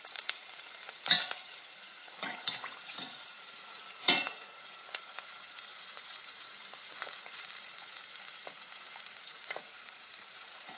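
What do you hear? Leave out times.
Pork skin deep-frying in hot oil, puffing into pork rinds.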